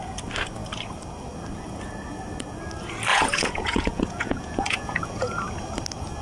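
Water sloshing and splashing against a small boat's hull, with a louder splash about three seconds in. A few sharp clicks and knocks follow just after it.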